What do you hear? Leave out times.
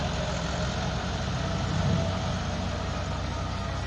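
Massey Ferguson 385 tractor's four-cylinder diesel engine running steadily while pulling a loaded trolley.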